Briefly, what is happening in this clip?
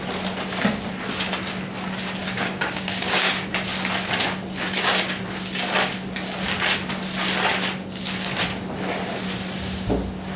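Thin Bible pages being leafed through: soft, irregular paper rustling with a few sharper page flicks, over a steady low electrical hum.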